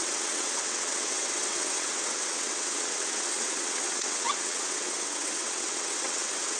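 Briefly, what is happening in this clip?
Steady hiss of rain.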